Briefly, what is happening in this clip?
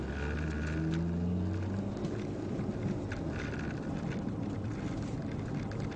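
Engine, tyre and wind noise inside the cabin of a Mitsubishi club race car at speed on track.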